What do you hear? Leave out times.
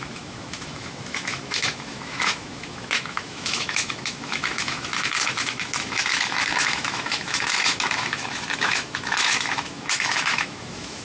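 Plastic food bag crinkling and rustling as it is handled, in irregular bursts.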